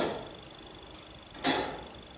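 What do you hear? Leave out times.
Turret clock movement ticking.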